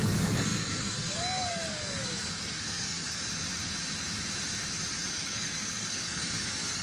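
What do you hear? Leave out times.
Jet dragster's jet engine running in place with a steady high whine.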